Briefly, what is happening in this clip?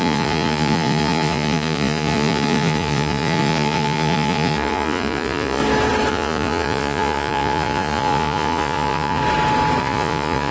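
Homemade vacuum cleaner, a cooling fan in an empty plastic bottle, running steadily with a motor whine and rushing air as its nozzle sucks over upholstery and carpet.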